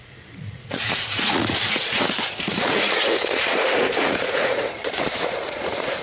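Skis, boots and poles crunching and scraping through snow close to the microphone: a dense crackling that starts suddenly about half a second in and eases off toward the end.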